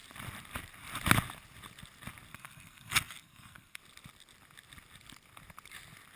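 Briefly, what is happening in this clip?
Skis turning through deep powder snow.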